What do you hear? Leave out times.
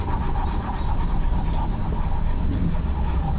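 Stylus rubbing and scratching back and forth on a pen tablet as handwritten working is erased, in rapid scratchy stretches with short pauses.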